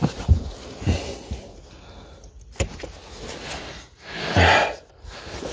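Scattered small clicks and knocks of a plastic wiring connector being worked loose and unplugged from a car's blower motor resistor, with a breathy exhale about four seconds in.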